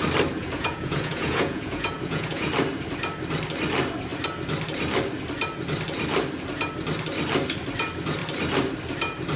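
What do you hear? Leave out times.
Full servo double-end wire crimping machine running its automatic cycle, a steady, rapid run of mechanical clicks and clacks from its feed, cutting and crimping mechanisms as it processes wires and crimps terminals onto both ends.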